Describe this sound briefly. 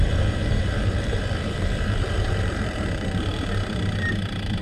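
Gravel bike rolling along a gravel track: a steady crunching rumble of tyres on loose stones.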